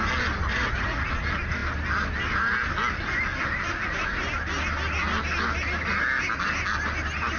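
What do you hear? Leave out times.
A flock of domestic ducks quacking and chattering non-stop, many overlapping calls.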